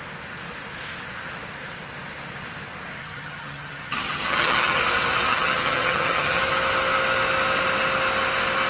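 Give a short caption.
Duramax 6.6-litre V8 turbo-diesel idling steadily.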